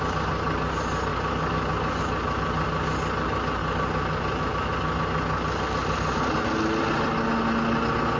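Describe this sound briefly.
Truck engine running steadily.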